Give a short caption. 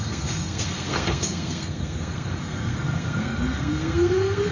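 Electric traction motor of a Solaris Trolino 12 trolleybus whining, heard inside the cabin over a low ride rumble.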